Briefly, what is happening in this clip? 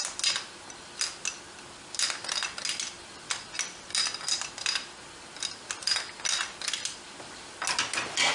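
Tumbling-block ladder toy clicking as the block flips end over end down the rungs, in short runs of sharp clicks repeated each time the ladder is turned back.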